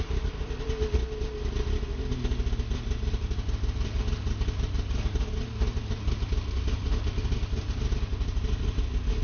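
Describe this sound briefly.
Rotax 800 two-stroke snowmobile engine idling just after a cold start, its revs wavering up and down.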